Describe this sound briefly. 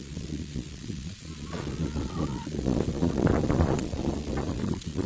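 A flock of chickens clucking faintly.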